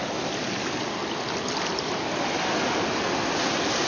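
Ocean surf breaking and washing up the sand: a steady rushing noise that grows a little louder near the end.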